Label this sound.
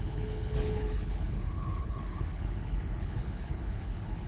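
garbage truck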